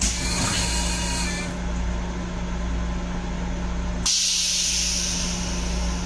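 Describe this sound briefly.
Steady hum and low rumble of an M7 electric railcar heard inside its small restroom, broken by several short hisses of air and a few light clicks.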